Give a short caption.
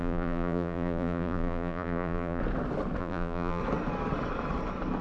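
Sondors e-mountain bike being ridden over a dirt and gravel trail: tyre crunch and rumble with wind on the camera microphone.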